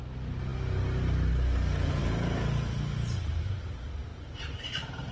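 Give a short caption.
A motor vehicle passing.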